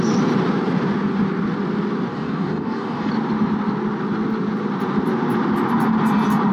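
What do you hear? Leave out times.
Ferrari SF90 Stradale's twin-turbo V8 driven hard, its pitch climbing and dropping again and again as it pulls through the gears and slows for corners.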